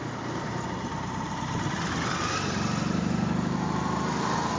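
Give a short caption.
Motor vehicles, a motorcycle and a van, passing close by.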